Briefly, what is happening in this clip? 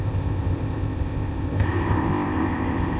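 Diesel train engines idling while the train stands still, a steady low hum.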